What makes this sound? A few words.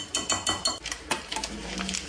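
whisk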